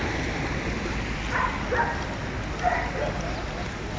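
Outdoor city ambience: a steady low rumble with a few faint short calls or voices in the distance, about one and a half, two and three seconds in.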